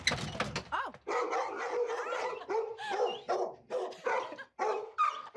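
Pet dogs barking repeatedly in a string of short calls, some rising and falling in pitch, at a visitor arriving at the front door.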